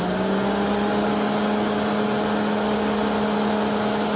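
Several DC cooling fans running together: a steady hum with a clear tone. Its pitch rises slightly in the first half second as the fans come up to full speed after being switched on.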